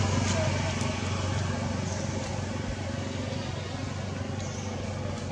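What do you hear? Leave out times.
A motor vehicle passing by.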